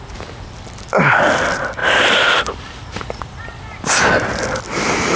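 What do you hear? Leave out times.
A man breathing hard through a set of pull-ups.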